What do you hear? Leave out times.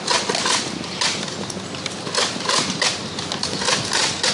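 A series of about twenty short, sharp clicks at irregular spacing, often in quick pairs or threes.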